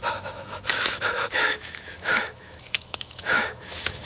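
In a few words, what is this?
breathing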